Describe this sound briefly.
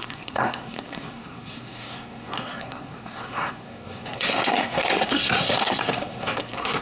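Marinated fish slices being rubbed and turned in corn flour on a plate.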